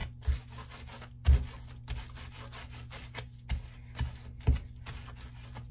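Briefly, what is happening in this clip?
Dough being rolled and pressed on a countertop with a rolling pin and a plastic-gloved hand.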